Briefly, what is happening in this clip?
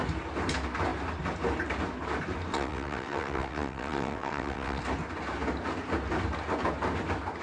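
Haier I-Pro Series 7 front-loading washing machine tumbling laundry in water in its wash phase: a steady motor hum under repeated sloshing and splashing as clothes drop in the drum.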